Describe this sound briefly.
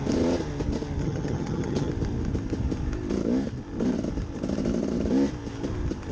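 Dirt bike engine being ridden hard on a trail, its pitch rising and falling over and over as the throttle is worked and gears change.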